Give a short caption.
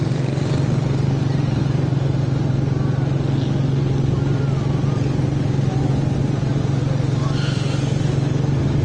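Vehicle engine running steadily on the move, a constant low drone under wind and road noise on the microphone.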